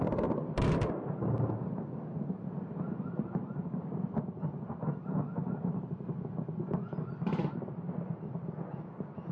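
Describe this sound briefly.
Air-strike explosions on a city at night.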